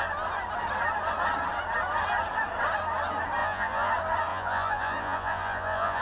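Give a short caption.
A large flock of geese calling continuously, many overlapping honks forming a dense, steady chorus.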